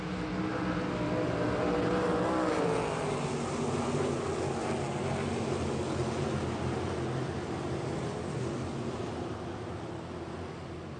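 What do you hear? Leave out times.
A pack of winged sprint cars' V8 engines running past on the dirt oval.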